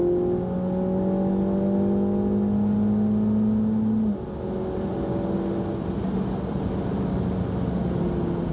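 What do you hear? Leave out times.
Mini John Cooper Works GP's turbocharged four-cylinder engine at full throttle around a track, heard from inside the cabin. Its pitch climbs steadily under acceleration and falls abruptly several times.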